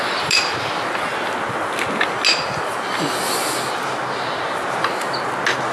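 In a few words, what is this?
jackhammer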